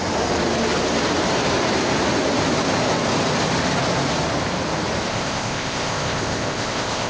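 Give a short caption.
PDQ ProTouch Tandem soft-touch car wash running, with its spinning foam-cloth brushes scrubbing a soap-covered SUV amid water spray.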